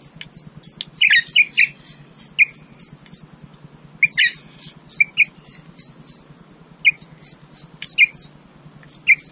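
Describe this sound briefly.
Songbird nestling begging at the nest.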